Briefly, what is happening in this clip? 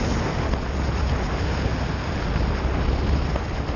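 Wind buffeting a motorcycle-mounted microphone over the steady running of the motorcycle's engine and its tyres on a gravel road.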